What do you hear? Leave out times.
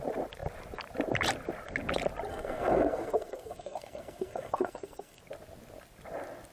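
Water gurgling and sloshing around an underwater camera, with many irregular clicks and knocks and several louder surging bursts.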